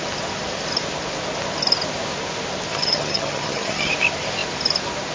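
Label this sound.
animal calls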